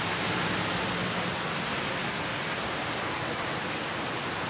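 Heavy rain pouring down, a steady hiss. For the first second and a half a low engine hum sits underneath it, from vehicles driving through the floodwater.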